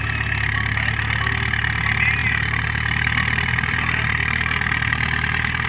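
Al-Ghazi tractor's diesel engine running steadily at low speed.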